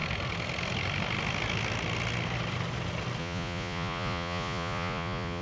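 Vintage tractor engine running faintly and steadily as the tractor drives off across the sand, with a steady hiss over it in the first half.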